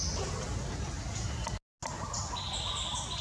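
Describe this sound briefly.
Short high-pitched chirping calls over a steady low background rumble.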